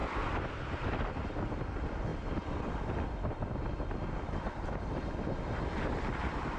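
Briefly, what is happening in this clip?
Wind buffeting the microphone on an electric bike ridden at about 27 mph on throttle, a steady gusting rumble.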